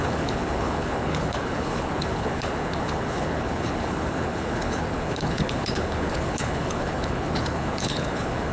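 Small plastic clicks and ticks as a bracketless wiper blade's adapter is worked onto the metal J-hook of a wiper arm, with several sharper clicks in the second half, over a steady low background hum.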